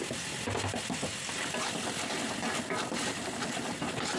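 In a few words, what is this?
stirring wok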